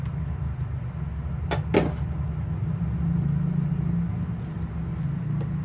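Two quick sharp knocks about one and a half seconds in, as the seasoning box is set down, over a steady low background hum. A few faint ticks follow later as hands work the food in a foil-lined tray.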